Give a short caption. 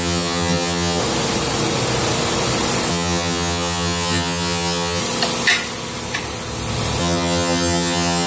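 Tire shop machinery running with a steady hiss of air and a faint hum as a tire changer is worked, with a few sharp metal knocks as the tire bead is levered over the rim.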